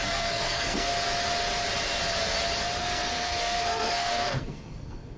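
Small cordless drill running steadily with a constant whine, its bit boring a hole through the trunk of a Japanese maple bonsai for a thread graft. The motor stops about four and a half seconds in.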